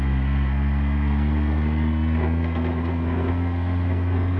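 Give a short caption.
Rally car's engine, heard from a camera mounted on the car, running at moderate, mostly steady revs that rise and fall slowly, with a few brief dips as the throttle eases off.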